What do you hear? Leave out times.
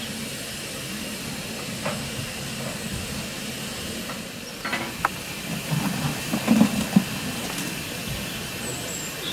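Narrow-gauge steam locomotive standing and letting off steam, a steady hiss throughout.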